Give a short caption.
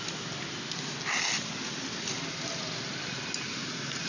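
Steady low outdoor background noise.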